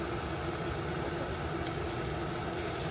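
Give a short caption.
Electric motor running loudly and steadily.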